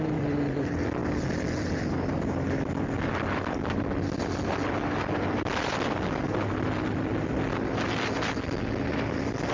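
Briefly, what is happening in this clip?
Heavy wind noise on the microphone of a Bajaj Pulsar 220F ridden at speed, with the motorcycle's single-cylinder engine running underneath.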